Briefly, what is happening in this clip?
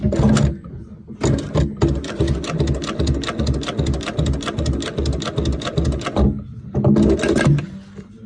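Dürkopp Adler 867 industrial lockstitch sewing machine stitching leather.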